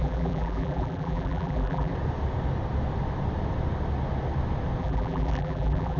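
Steady flight-deck noise of an Airbus A320 descending on approach: a constant rush of air with a deep low hum beneath it.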